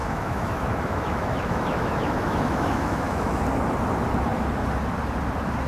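Outdoor city ambience: a steady hum of distant traffic that fades in at the start, with a quick series of small bird chirps about one and a half to two and a half seconds in.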